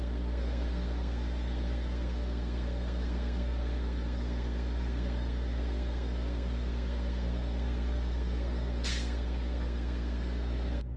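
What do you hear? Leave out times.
Large diesel engine idling steadily close by.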